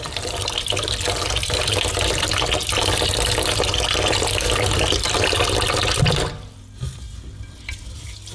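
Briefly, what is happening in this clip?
Short-grain rice being washed in a rice cooker's inner pot.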